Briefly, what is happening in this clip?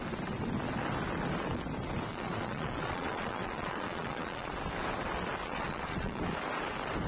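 Heavy monsoon rain falling steadily, a dense, even hiss of downpour on paddies and vegetation.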